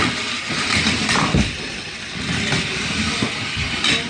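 Toy Hexbug BattleBots robots battling in a plastic arena: small electric motors whirring as the bots drive and the blue bot's disc spins, with sharp plastic clacks as they hit each other and the clear arena walls. The loudest clack comes about three and a half seconds in.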